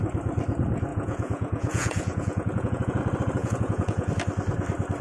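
Motorcycle engine running at low speed with a steady, rapid putter while ridden over a rough dirt track, with one sharp click about one and a half seconds in.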